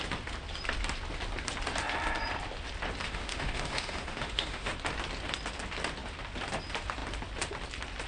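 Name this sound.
rain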